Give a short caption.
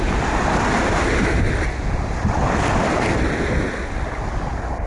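Small waves washing up onto a sandy beach.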